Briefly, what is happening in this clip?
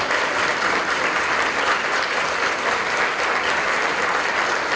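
Audience applauding a stage performance.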